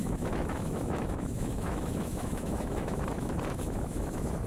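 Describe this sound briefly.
Steady wind buffeting the microphone held out of a moving train's carriage window, over the low rumble of the train running along the line.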